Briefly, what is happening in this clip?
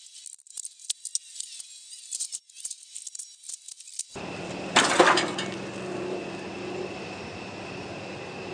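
Sped-up sound of rotted plywood being pried off a steel trailer frame with a pry bar: a rapid run of cracks, knocks and scrapes of wood and metal.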